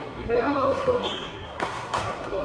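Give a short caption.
Several people talking and calling out, echoing in a large gymnasium, with many sharp knocks and taps from badminton play: rackets hitting shuttlecocks and shoes on the wooden court floor.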